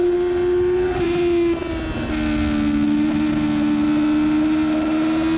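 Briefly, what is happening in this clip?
Yamaha R6 inline-four engine running at high revs in third gear on track, with wind noise.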